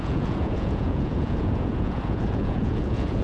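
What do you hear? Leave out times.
Steady rush of tyre and wind noise from a car driving at road speed, with wind buffeting the microphone.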